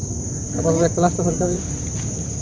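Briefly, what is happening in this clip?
Crickets trilling steadily in a high, unbroken band.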